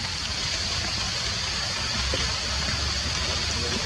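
Steady forest background hiss with an even high-pitched band on top, a low rumble swelling a little from about two seconds in, and a few faint ticks.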